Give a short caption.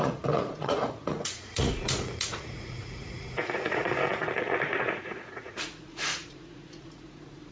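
Metal clinks and taps of a spoon against an aluminium stovetop moka pot while it is filled with ground coffee and handled, in several short clusters.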